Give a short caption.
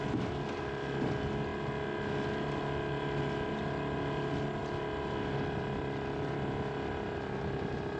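Outboard motor of a small aluminium dinghy running steadily at trolling speed.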